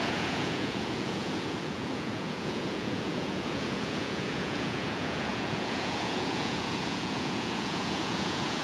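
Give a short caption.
Ocean surf: small waves breaking and washing up the shore.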